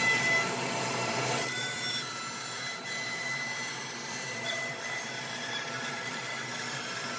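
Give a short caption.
CNC router spindle running a 3/8-inch compression spiral bit through a wooden dashboard panel, a steady machining noise with a high whine, over the dust extraction.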